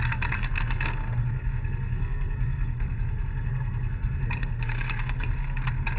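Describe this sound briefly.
Side-by-side UTV engine running steadily at low speed, heard on board while crawling over a rocky trail.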